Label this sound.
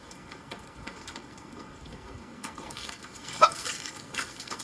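dog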